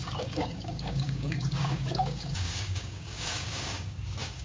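Water dripping and trickling from freshly washed vegetables draining in a plastic colander, with small scattered clicks and a low steady hum underneath.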